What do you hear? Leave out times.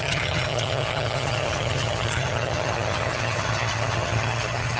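Small old tractor's engine running steadily as it pulls a wheel hay rake through cut hay, slowly getting quieter as it moves off.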